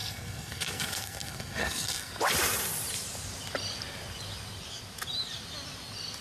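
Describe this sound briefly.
A spinning rod being cast.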